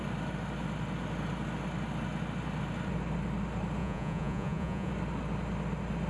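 Diesel railcar engine idling steadily with a low, even drone.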